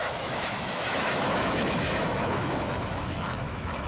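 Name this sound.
jet aircraft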